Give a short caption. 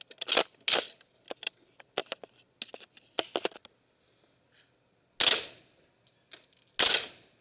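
Suppressed 9mm M16-pattern carbine with an SWR Trident-9 suppressor firing.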